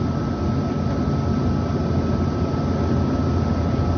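Interior noise of a Taiwan Railway push-pull Tze-Chiang Express passenger car: a steady low rumble and hum with a thin constant whine above it.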